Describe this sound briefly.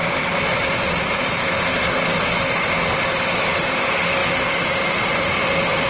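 Airbus A400M's four Europrop TP400-D6 turboprop engines running at low power while taxiing: a steady, loud propeller drone with a constant high whine on top.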